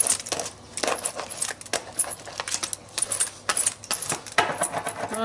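A small hand brayer loaded with white gesso being rolled back and forth over a textured journal page, making quick, irregular clicks and scrapes.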